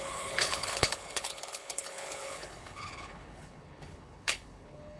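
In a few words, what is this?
log splitter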